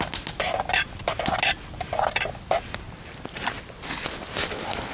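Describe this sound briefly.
A spoon stirring and clinking against the inside of a metal pot of coffee.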